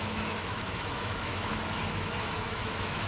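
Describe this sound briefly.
Gas wok burner running with a steady roar under a wok of simmering manchurian gravy.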